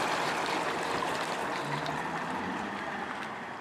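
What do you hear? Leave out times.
Old carbureted Johnson outboard motor running at low speed, its hum wavering slightly and sliding down in pitch, under a steady rush of water from the boat's wake.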